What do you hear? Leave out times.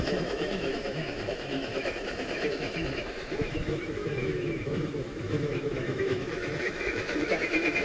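GE Superadio AM receiver tuned to 1700 kHz, playing a weak long-distance station (KVNS, Brownsville, Texas): faint talk buried in steady static and hiss, with whistling tones that slide up and down.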